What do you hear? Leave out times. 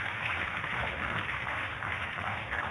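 Audience applauding.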